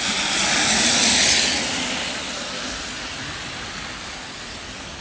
Sound effects > Vehicles
car rain 09
A recording of a car passing by on Insinöörinkatu 30 in the Hervanta area of Tampere. It was collected on November 7th in the afternoon using iPhone 11. There was light rain and the ground was slightly wet. The sound includes the car engine and the noise from the tires on the wet road.